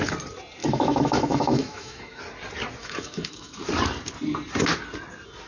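Doberman pinscher at very close range making a low, rough sound lasting under a second, about half a second in. Sharp knocks come at the start and twice more near the end.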